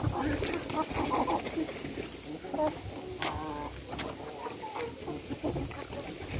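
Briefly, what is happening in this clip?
Domestic hens clucking in many short calls as the flock feeds, with scattered light taps.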